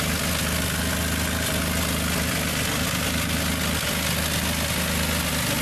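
Turbocharged Infiniti G35's V6 idling steadily, heard close up in the open engine bay. It is running with a new starter and battery fusible link fitted, and the link no longer burns out.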